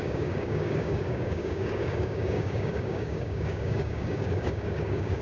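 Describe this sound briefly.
Herzog ballast hopper cars of a freight train rolling past: a steady rumble of steel wheels on rail with a quick, continuous clicking over the rail joints.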